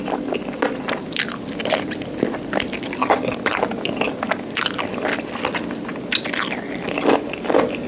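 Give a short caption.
Close-miked eating: a person biting and chewing chicken feet tossed in chili dip with rice and crispy fluffy catfish, with many sharp, irregular crunches and clicks throughout.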